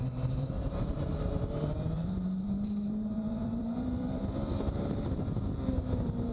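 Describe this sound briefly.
Racing motorcycle on track, heard onboard: the engine runs with steady wind and road noise.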